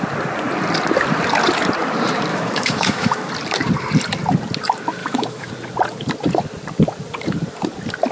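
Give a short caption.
Water splashing and sloshing in a shallow plastic kiddie pool as an Old English Bulldogge paws and stomps through it, in irregular splashes that come in quick runs.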